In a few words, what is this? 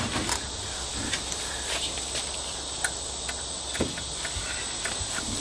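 insects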